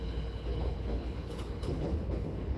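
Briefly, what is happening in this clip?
Hankyu Kyoto Line electric train accelerating, heard from inside the car by the doors.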